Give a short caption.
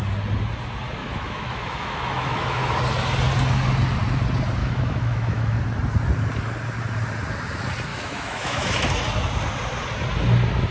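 Car engines running with a low, steady rumble.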